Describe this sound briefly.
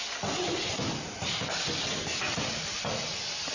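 Pneumatic filling and sealing machine of a semi-automatic bag-on-valve aerosol filling line, hissing with compressed air.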